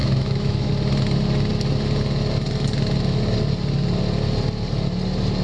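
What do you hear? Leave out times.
Side-by-side UTV engine running steadily under way on a rough dirt trail, heard from on board.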